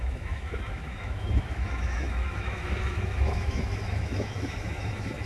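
Low rumble of a vehicle driving slowly along a street, with two louder bumps, about one and a half seconds in and again near the middle.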